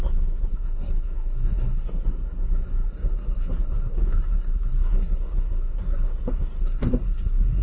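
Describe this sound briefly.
Ford Bronco driving slowly over a rocky dirt trail: a steady low rumble of engine and tyres, with scattered knocks and rattles from the rough ground.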